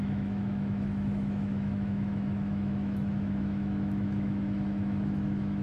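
Steady, unchanging hum of a microwave oven running while it heats food.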